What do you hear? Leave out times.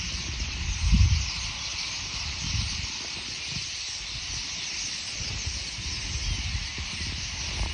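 A large flock of starlings chattering together, their massed calls blending into a steady high-pitched hiss. A few low rumbles come and go.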